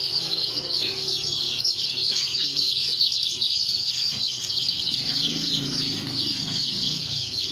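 Newly hatched Rhode Island Red and Black Australorp chicks peeping together, a steady chorus of many quick, high chirps.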